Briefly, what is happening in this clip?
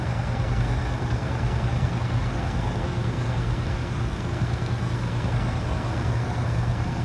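Steady low engine rumble and hum, as of road vehicles idling at the closed level crossing.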